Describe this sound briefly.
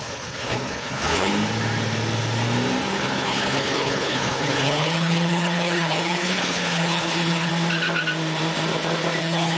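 Diesel pickup doing a burnout.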